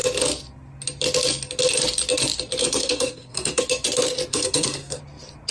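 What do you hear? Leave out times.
A hand deburring tool's swivel blade scraping around the inside edge of a freshly threaded galvanized steel pipe, removing the burr.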